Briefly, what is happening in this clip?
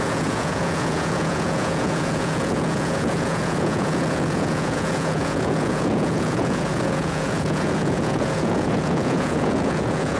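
Small motorboat running at speed.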